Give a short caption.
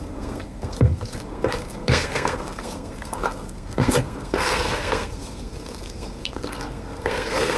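Wooden spoon stirring a thick, heavy fruit cake batter in a plastic mixing bowl: irregular knocks and scrapes of the spoon against the bowl.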